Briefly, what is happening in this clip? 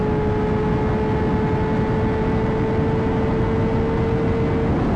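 Yamaha R6 inline-four sportbike engine accelerating hard through the gears.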